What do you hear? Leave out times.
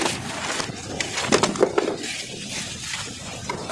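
Knocks and scrapes of a pail and gear against the wooden hull of an outrigger fishing boat, with water splashing as it is poured over fish in a basin, over a steady low rumble.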